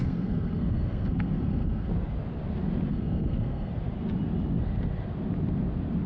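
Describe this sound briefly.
Steady wind rumble on the microphone outdoors, with brief scraping hiss at times.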